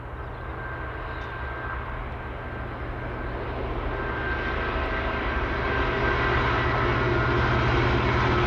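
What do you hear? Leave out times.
Diesel freight locomotive approaching.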